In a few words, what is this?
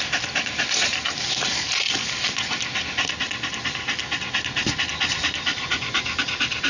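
dog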